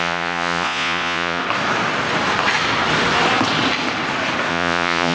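Ice hockey play on the rink: a steady scraping hiss of skates on the ice, broken by several sharp clacks of sticks and puck.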